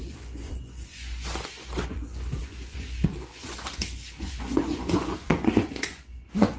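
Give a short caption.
A cardboard box being opened and the plastic-wrapped grocery packages inside handled: irregular rustling, crinkling and knocks of cardboard and plastic.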